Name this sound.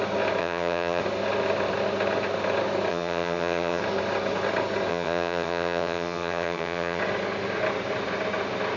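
wire stripping machine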